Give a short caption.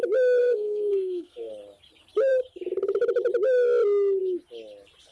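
Caged pale ringneck dove cooing.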